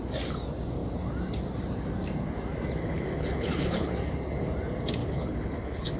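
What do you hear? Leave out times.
Cooked crab shell being cracked and picked apart while eating.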